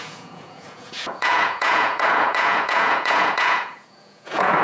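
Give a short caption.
Hammer blows knocking oak tongue-and-groove boards together at the joint: a couple of single knocks.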